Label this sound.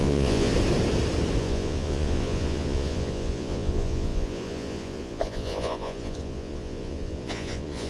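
surf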